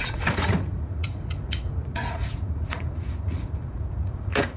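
Metal kitchen tongs tapping and scraping on the steel top of a Blackstone 17-inch griddle as a flatbread is turned: a brief scuffing at the start, scattered light clicks, then two sharp clacks near the end.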